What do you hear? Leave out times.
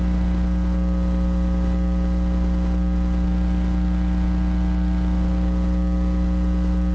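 Steady electrical mains hum: a low drone with a stack of higher steady tones above it, unchanging.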